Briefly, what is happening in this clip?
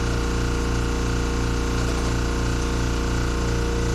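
Air compressor running steadily: a constant mechanical hum with a slight regular throb.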